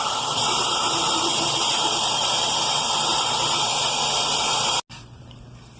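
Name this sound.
tap water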